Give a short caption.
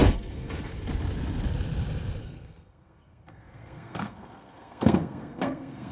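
Skateboard doing a firecracker down a concrete stair set.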